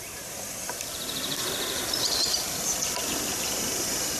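Outdoor meadow ambience: an insect trills in short, evenly spaced pulses while a bird gives a few brief high chirps about two seconds in. A sharp click about three seconds in is the loudest sound.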